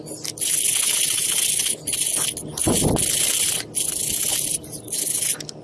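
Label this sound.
scrubbing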